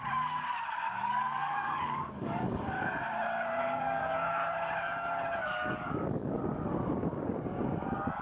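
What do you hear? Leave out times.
Chevrolet Camaro SS drifting.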